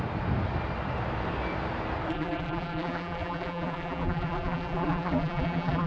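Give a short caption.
Airbus A380's four Rolls-Royce Trent 900 turbofans at takeoff power, heard across open water as a steady heavy rumble that swells and eases, with a faint whine above it.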